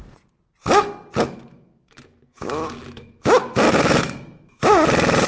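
Bolts on the pilot piston valve housing of a Kimray glycol pump being tightened down with a socket wrench: about six short metal squeaking, scraping strokes with brief pauses between them.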